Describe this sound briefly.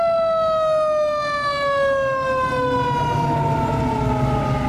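Fire engine's mechanical siren, a Federal Q type, winding slowly down in pitch.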